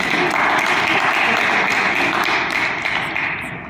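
A roomful of people applauding: a dense patter of hand claps that starts suddenly, holds for a couple of seconds and dies away near the end.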